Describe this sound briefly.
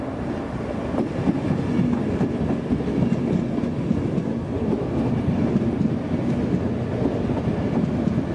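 A locomotive-hauled passenger train, Mk4 coaches with Class 67 diesel 67010 at the rear, running past close by, its wheels clattering over the rail joints and pointwork.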